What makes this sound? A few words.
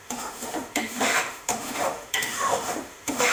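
spatula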